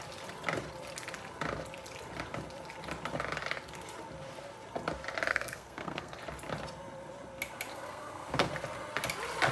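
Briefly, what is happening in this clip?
Handheld electric mixer running, its beaters whipping a thick cream cheese, sweetened condensed milk and lemon juice pie filling in a bowl, with a steady motor whine and frequent small knocks of the beaters.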